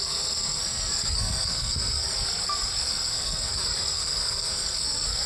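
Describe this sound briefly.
Steady dawn chorus of crickets and other insects, a continuous high trill.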